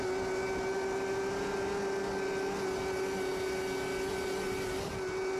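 Vintage 1979 Scorpion Whip TKX snowmobile's two-stroke engine running at a steady speed on the move, one even, held note with no change in pitch.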